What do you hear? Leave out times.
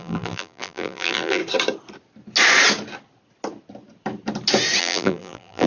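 Hand assembly of a router table's metal anti-kickback guard plate and bracket with their wing-nut fasteners.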